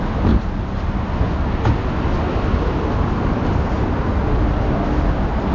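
Street ambience with steady road-traffic noise from a busy street, with a short thump about half a second in.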